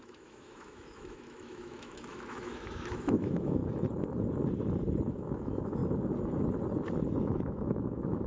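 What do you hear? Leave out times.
Steady low rumble of wind on the microphone and tyres rolling on an asphalt path while riding a bicycle.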